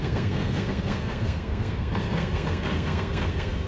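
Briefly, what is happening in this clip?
Freight train cars (tank cars and covered hoppers) rolling past mid-train: a steady rumble of steel wheels on rail with scattered clacks as wheels cross rail joints.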